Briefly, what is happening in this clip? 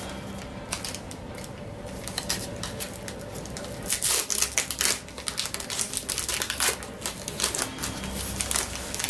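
Foil Pokémon booster pack wrapper crinkling and crackling in quick, irregular clicks as fingers work at its sealed top and peel it open.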